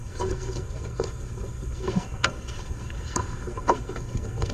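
Scattered light clicks and taps of a hand working among plastic parts and wiring in a pickup's engine bay, reaching behind the headlight housing.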